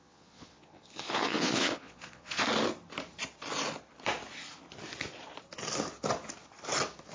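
A taped cardboard shipping box being cut and torn open, starting about half a second in: rasping rips of packing tape and cardboard, then flaps pulled back and packing paper rustling, with many sharp clicks and crackles.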